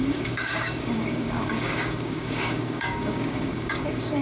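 Pieces of grilled chicken sizzling in a stainless steel frying pan as a fork stirs them, with a few sharp clinks of the fork against the pan, the loudest about three seconds in.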